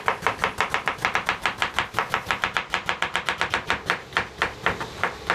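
Kitchen knife slicing bitter gourds finely on a wooden cutting board, the blade knocking on the board in a quick, even rhythm of about seven strokes a second.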